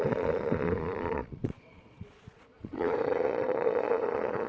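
Dromedary camels mating, with two long, rough guttural calls. The first ends about one and a half seconds in; the second begins about three seconds in.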